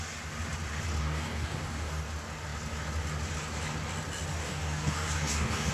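An engine or motor running steadily, a low even hum under a rushing hiss.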